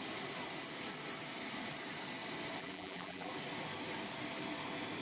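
Jet turbine engine on a John Deere pulling tractor, running hard under load as it drags the weight-transfer sled: a loud, steady rush with a high whine held on one pitch.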